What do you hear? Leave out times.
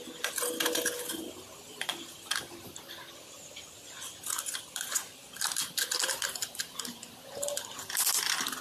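3D-printed plastic parts being handled and fitted together: scattered clicks, taps and light scraping of hard plastic.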